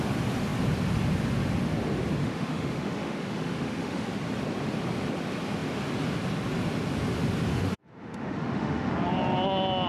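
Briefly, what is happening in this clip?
Steady roar of breaking surf.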